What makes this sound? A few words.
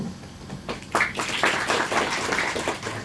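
applause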